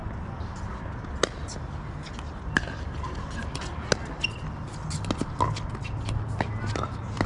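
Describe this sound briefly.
A pickleball rally.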